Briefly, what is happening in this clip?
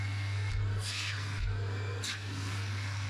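Bagged vacuum cleaner running steadily over carpet: a constant high whine over a low hum.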